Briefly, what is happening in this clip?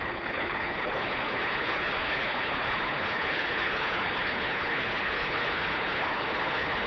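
ZMR250 FPV quadcopter's brushless motors and propellers, heard through the onboard camera.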